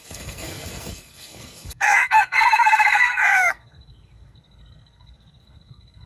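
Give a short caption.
Wild junglefowl rooster crowing.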